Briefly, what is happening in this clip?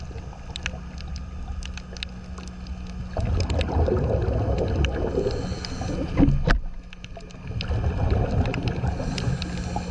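Underwater sound of scuba diving.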